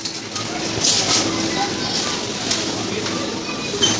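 Supermarket ambience while walking on a tiled floor: indistinct voices of other shoppers, footsteps and rustling, with a few short high tones.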